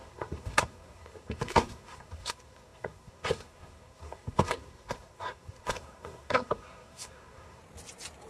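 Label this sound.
tap and knife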